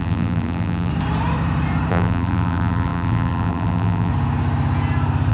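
A low, steady machine drone with a fast, even pulse, getting a little louder near the end.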